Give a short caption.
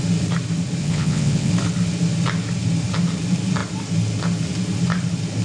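Diced onion and zucchini sizzling steadily in a frying pan, over a constant low hum. On top of it, a kitchen knife cuts red peperoni into rings on a plastic cutting board.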